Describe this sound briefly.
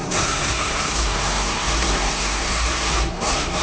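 Pneumatic nibbler running and punching its way through sheet-metal plate to cut out a round shim, a continuous chattering noise with a wavering whine.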